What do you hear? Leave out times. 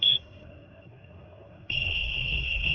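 Crickets chirping: evenly spaced high chirps, a brief pause.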